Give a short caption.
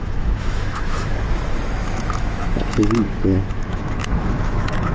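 Metal long-nosed forceps clicking and rattling against the hook and lure in a pike's toothy mouth as the hook is worked free, in many short irregular clicks over a steady low background rumble.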